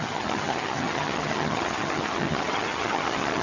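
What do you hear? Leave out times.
Shallow mountain brook rushing over rocks, a steady, even rush of water.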